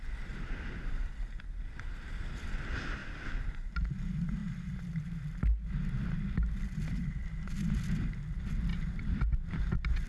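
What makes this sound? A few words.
skis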